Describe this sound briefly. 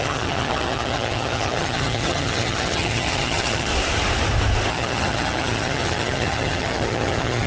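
Small waves washing over a shallow sandy beach.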